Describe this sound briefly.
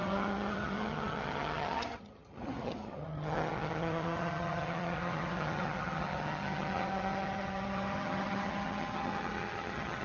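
The turbocharged 4G63-based stroker inline-four of a 2003 Mitsubishi Lancer Evolution VIII, running on boost at full throttle and heard from inside the cabin.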